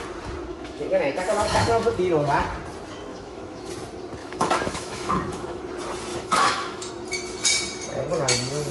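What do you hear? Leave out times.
Several sharp metallic clanks and clinks as scrap sheets and a steel bar are handled and set down on a pile. Some clanks ring briefly.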